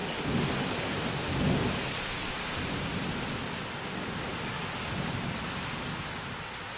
Soundscapes > Nature
Thunderstorm, pt.2
Early in the morning, we are surprised by a very strong thunderstorm that develops and expresses itself violently above our heads with lightning, thunder, strong gusts of wind and pouring rain. The recording took place from the balcony of our room, on the first floor of a small building overlooking Piazza Luigi Salvatore D'Austria, in the town of Lipari on the island of the same name. Now the thunder is much louder and more powerful. The rain has started and is roaring violently on the balcony, on the pavement of the small square it overlooks and on the surrounding houses. The birds have stopped singing, or at least, they sing much less than they did just now. A strong wind can be heard. The chatter of a child and the meow of a lone cat caught in the bad weather. Recorded date: 20/06/2025 at 05:03 with: Zoom H1n with windscreen. Processing: no processing